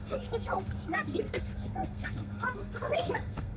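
Short bursts of voice, unclear speech or calls, coming in clusters, over a steady low hum.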